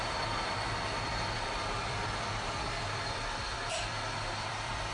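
Powered spare-tire carrier on a military truck running as it lowers the spare tire: a steady mechanical whine with a thin high tone, and one short sharp noise about four seconds in.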